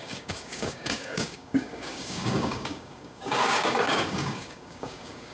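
Kitchen handling sounds at a wooden bread board: a few light knocks and taps as a ball of dough is worked, then a short clattering rustle about three and a half seconds in, the loudest moment.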